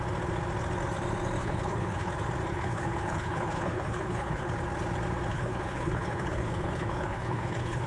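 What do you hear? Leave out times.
Semi truck's diesel engine idling steadily with an even, unchanging hum.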